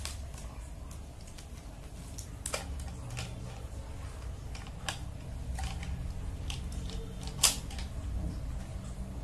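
Light, irregular clicks and taps of plastic pens knocking against each other and a tin can as they are set upright one by one under a rubber band, with one sharper click about seven seconds in.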